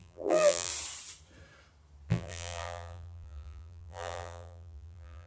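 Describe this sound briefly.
A man's heavy breathing while doing pull-ups on gymnastic rings.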